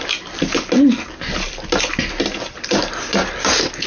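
Close-up eating sounds: wet chewing and lip smacks, and fingers mixing rice in a metal wok, as irregular short clicks and squelches. About a second in comes a brief hummed 'mm'.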